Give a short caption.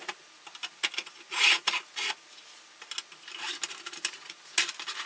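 Hard drives and a circuit board on plastic sliders being pushed into the rails of a 3D-printed plastic case.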